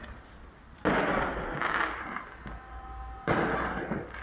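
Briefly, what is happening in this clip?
Fireworks bursting.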